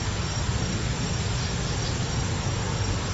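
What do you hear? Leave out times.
Summer outdoor ambience: insects trill steadily and high.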